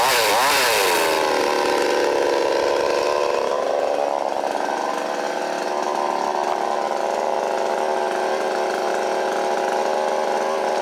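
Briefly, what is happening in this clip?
Brand-new 52cc two-stroke Chinese Stihl-clone chainsaw running fast just after starting.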